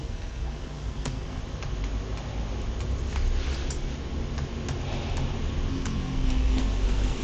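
Light irregular ticks and clicks of a stylus tapping and scratching on a tablet while writing, about one or two a second, over a low steady hum.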